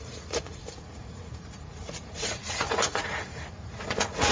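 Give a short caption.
A paper instruction leaflet being unfolded by gloved hands: soft rustling with a few crisp paper snaps.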